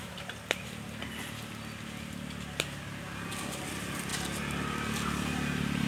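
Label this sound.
fire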